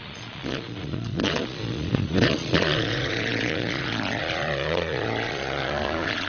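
Dirt bike engine at full throttle on a steep hill climb, its pitch wavering up and down as the rear wheel spins and grips, after a few sharp pops. Near the end the sound cuts to a different engine note that rises and falls in quick arcs.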